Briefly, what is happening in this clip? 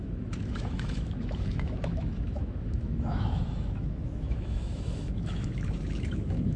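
Water splashing and trickling around a hooked bream as it is brought in, with scattered small clicks over a steady low rumble of wind.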